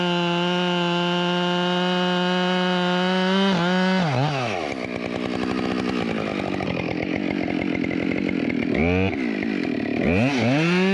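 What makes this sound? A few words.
chainsaw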